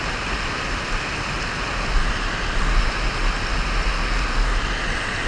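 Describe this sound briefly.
Steady outdoor background hiss with a few brief low rumbles on the microphone and a couple of faint clicks.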